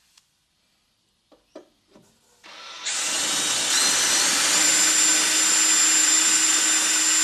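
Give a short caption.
DeWalt XR cordless drill running under load, boring holes through the sheet-steel seam of a 1976 Toyota Celica's body in two long runs.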